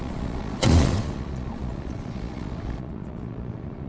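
A single heavy slam about a second in, fading out over about a second into a low hiss.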